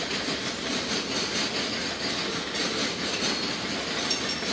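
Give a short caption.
Covered hopper cars of a freight train rolling past, with the steady clatter of steel wheels on the rails.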